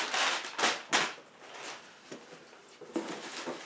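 Crumpled brown packing paper crinkling and rustling as it is handled, in a few loud bursts over the first second or so. This is followed by softer rustling as hands rummage in a cardboard box near the end.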